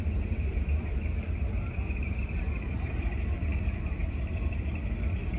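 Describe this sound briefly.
Engine of a lifted 1970s square-body pickup truck running as it drives slowly past, a steady low rumble with no big revs.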